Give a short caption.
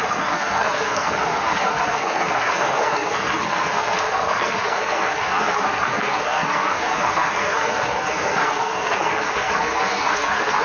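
Shallow rocky stream splashing over small cascades between boulders, a steady, unbroken rush of running water.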